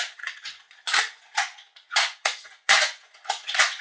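Toy foam-dart blasters being primed and fired: a quick, uneven series of about a dozen sharp plastic clacks.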